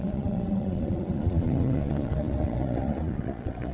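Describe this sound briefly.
GVB tram's electric traction motors whining and falling in pitch as it brakes into the stop.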